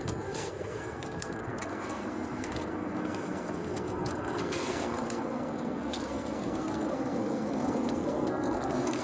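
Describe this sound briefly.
Inline skate wheels rolling on a paved path.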